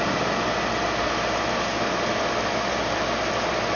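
Steady hiss and hum with a few faint steady tones over it, unchanging throughout; no thunder or other sudden sound.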